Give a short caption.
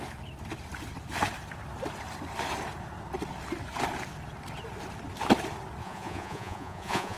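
Muddy ditch water bailed with a plastic bucket.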